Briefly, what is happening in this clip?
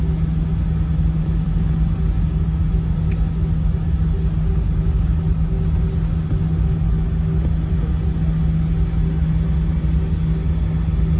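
Steady cabin noise of a jet airliner taxiing: the engines' even drone over a low rumble.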